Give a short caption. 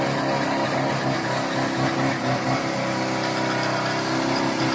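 Drag-racing pickup truck's engine held at steady high revs during a burnout, the rear tyres spinning and smoking.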